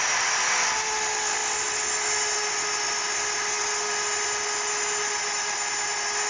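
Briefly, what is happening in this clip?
MPCNC spindle running at full speed while a single-flute end mill cuts a profile in 6061 aluminium plate. It is a steady, high-pitched machining whine mixed with the noise of chips being cut.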